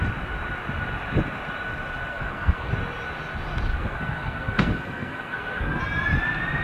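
Airliner engines whining steadily, the whine rising in pitch near the end as the engines spool up. Strong wind rumbles and buffets on the microphone underneath.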